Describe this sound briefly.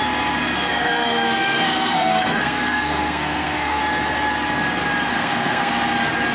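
Automated side-loader recycling truck compacting its load.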